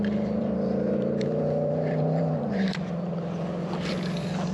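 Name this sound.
engine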